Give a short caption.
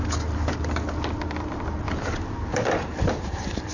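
Plastic push-pin trim fasteners being pried and pulled out of a car's radiator support.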